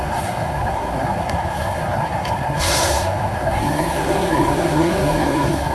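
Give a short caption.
Electric motors and plastic gearboxes of toy remote-control construction models (an excavator and a dump truck) whirring steadily as they drive and move.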